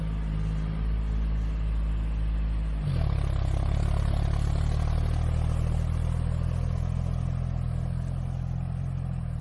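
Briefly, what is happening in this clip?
John Deere 5045 tractor's diesel engine running hard and revving while the tractor is stuck in deep mud and straining to pull free.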